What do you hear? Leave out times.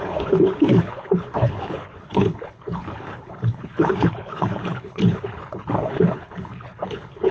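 Water slapping against the hull of a small outrigger boat at sea, with many irregular knocks and thumps.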